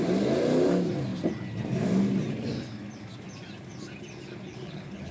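Lifted pickup truck's engine revving hard in repeated surges as it churns through a mud bog pit, then easing to a lower, steadier run before picking up again near the end.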